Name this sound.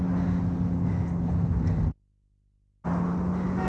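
traffic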